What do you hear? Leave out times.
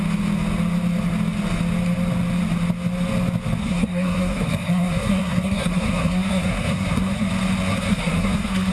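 Twin Mercury outboard engines on a racing catamaran running flat out with a steady drone.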